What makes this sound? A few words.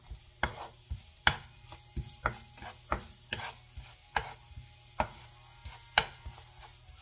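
spatula stirring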